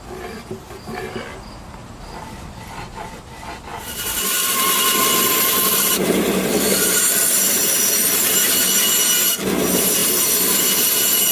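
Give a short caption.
Hammer driving nails into a wooden chair frame.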